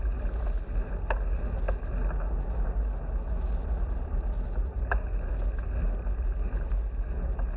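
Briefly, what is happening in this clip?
Wind rumbling on the microphone of a bicycle-mounted GoPro while riding, over steady road and tyre noise, with scattered sharp ticks.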